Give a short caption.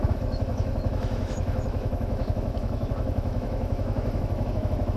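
Motorcycle engine running steadily at low revs.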